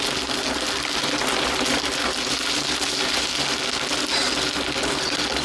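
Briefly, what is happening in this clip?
Bicycle tyres rolling over wet asphalt, a steady wet hiss scattered with small ticks and clicks.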